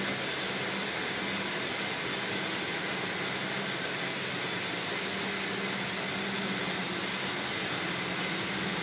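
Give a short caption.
Rows of textile yarn-processing machines running in a mill: a loud, steady whir and hiss with a low mechanical hum underneath.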